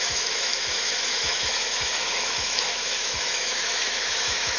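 Diced onions sizzling steadily in rendered bacon and sausage fat in an enamelled cast-iron Dutch oven while a spatula stirs them. Soft low taps come every so often as the spatula moves through the pot.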